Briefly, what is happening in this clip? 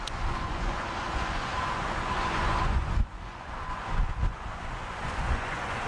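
Road and engine noise inside the cab of a GMC pickup towing a fifth-wheel trailer at about 45 mph.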